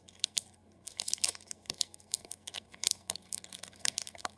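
Thin green plastic heat-shrink wrap being torn and peeled off a vape battery cell by hand: irregular crinkling and crackling, sparse at first and busier from about a second in.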